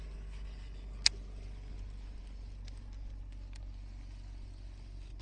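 Steady low hum, with one sharp click about a second in and a few fainter ticks after it.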